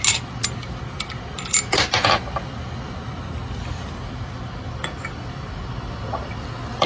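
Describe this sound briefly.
Gold metal screw cap being turned off the threaded glass neck of an old Guerlain Habit Rouge splash bottle.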